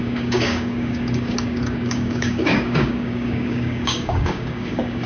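Hunter Allendale 52-inch ceiling fan running, its motor giving a steady low hum, with scattered light clicks and clinks throughout.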